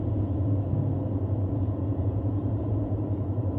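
Steady low background hum with no distinct events, most of its energy low and a faint steady tone above it; no frying hiss stands out.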